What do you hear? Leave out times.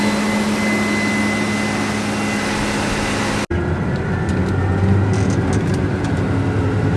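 Case IH combine harvesting edible beans, running steadily: a loud engine and machine drone heard outside as it passes.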